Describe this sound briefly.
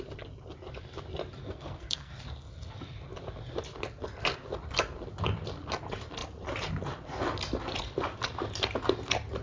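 A person eating close to the microphone: chewing and biting.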